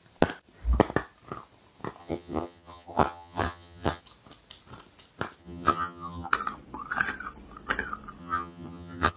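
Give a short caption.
Close-up mouth sounds of a person biting and chewing chalk.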